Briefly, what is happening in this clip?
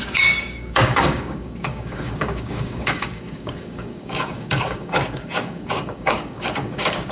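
Metal tool clinks and knocks as a C-frame ball joint press is set up over a new ball joint.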